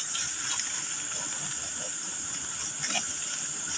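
Steady high-pitched hiss of insects, with a few faint ticks.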